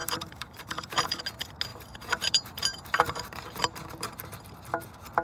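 Irregular clicks and light metallic clinks of an OEM Jeep Grand Cherokee roof-rack crossbar's metal clamp and plastic end piece being worked loose and pulled off by hand.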